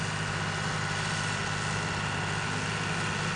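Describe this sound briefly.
Farm tractor diesel engine running steadily while working a trailed forage harvester that picks up, chops and blows grass into a trailer. The engine note shifts a few times.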